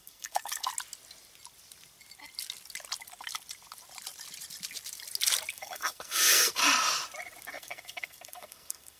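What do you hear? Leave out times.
Water poured into a drinking glass and swirled to rinse it, with drips and short knocks.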